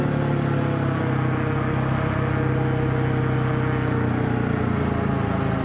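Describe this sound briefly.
Husqvarna 701 Enduro LR's single-cylinder engine running while riding, its note rising and falling as the bike speeds up and slows down.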